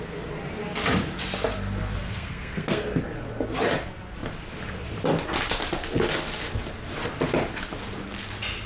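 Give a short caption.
Hands handling and opening a white cardboard card box with a black card sleeve inside: scattered short taps, scrapes and rustles of cardboard.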